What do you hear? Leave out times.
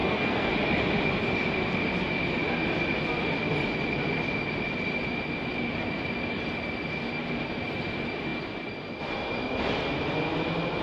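Moscow Metro train pulling away: the whine of its traction motors rises steadily in pitch over continuous rolling rumble.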